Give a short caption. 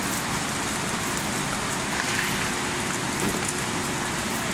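T660 high-speed candy-making machine running: a steady, even hiss of machine noise.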